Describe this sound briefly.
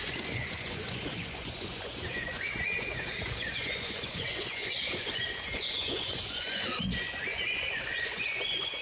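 Nature-sound opening of birds singing and chirping, with a horse whinnying. A single low thud comes late on.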